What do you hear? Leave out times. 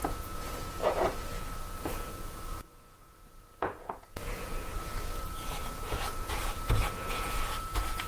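Silicone spatula stirring and scraping a granulated-sugar lip scrub in a glass bowl: irregular soft knocks and gritty scrapes against the glass as the sugar is worked into the thick base.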